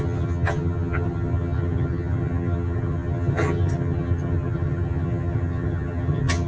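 Steady low hum of running machinery, with a few light clicks and taps scattered through it.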